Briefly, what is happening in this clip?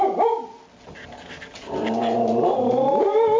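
A long-haired dog yodeling for a treat: drawn-out, howl-like calls that bend up and down in pitch, three in a row.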